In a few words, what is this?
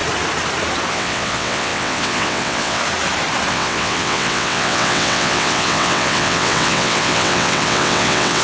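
running water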